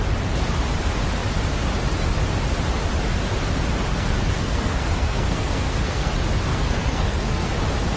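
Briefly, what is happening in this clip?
Steady rain: an even, unbroken hiss with no single drops standing out and no thunder.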